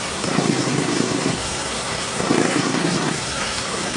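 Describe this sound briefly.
Black-and-white domestic cat purring.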